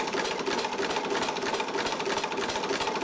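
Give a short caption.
Homemade two-stage compressed-air engine, converted from a piston air compressor, running on air with a rapid, even clatter over a steady hum. The clatter comes from its heavy valve springs knocking the valves against the cams.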